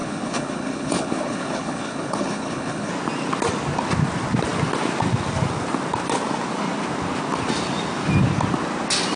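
Tennis balls struck by racquets during a rally: sharp pops roughly every second and a quarter, with fainter ticks between them. The sound cuts off suddenly near the end.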